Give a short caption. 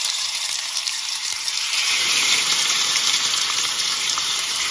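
Marinated chicken skewers sizzling in hot oil on a cast-iron grill pan over medium-high heat: a loud, steady frying hiss.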